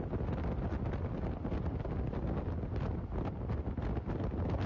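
Heavy wind buffeting the microphone in rapid, irregular gusts, over the rumble of a vehicle driving on the road.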